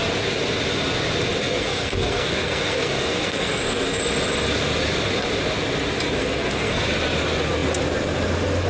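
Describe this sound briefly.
Steady background hiss and low rumble with a few sharp knocks.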